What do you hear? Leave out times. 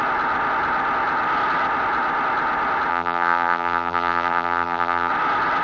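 RC model ZTZ99A tank standing still with its engine-sound unit running, a loud, steady idling drone heard right next to the on-board camera.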